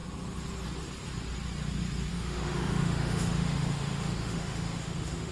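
A motor vehicle engine running, a low hum that swells about one and a half seconds in and eases off again toward the end, like a vehicle passing.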